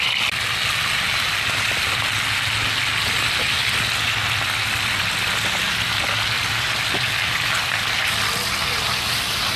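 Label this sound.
frying bacon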